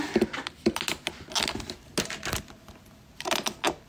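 Scattered sharp clicks and knocks, about a dozen in the few seconds, as small objects are picked up and set down on a cluttered work table.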